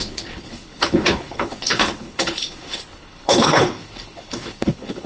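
Irregular metal clicks and knocks as a spring compressor is wound off the strut's coil spring to release its tension, with one louder clunk about three seconds in.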